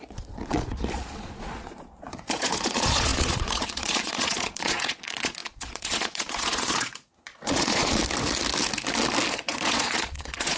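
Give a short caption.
Hands handling and opening a cardboard toy box: irregular scraping, tapping and tearing of the packaging.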